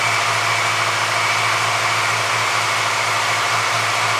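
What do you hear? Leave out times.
2006 Yamaha R6's inline-four engine idling steadily, an even hum that holds at a constant level with no revving.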